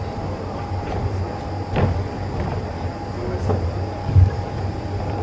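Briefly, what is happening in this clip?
Ambience of a cage-fighting bout in a near-empty arena: a steady hum with a high-pitched whine over it, a few short sharp thuds, and faint scattered shouted voices.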